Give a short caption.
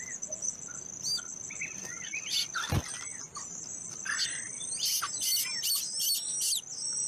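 A steady high insect trill runs throughout.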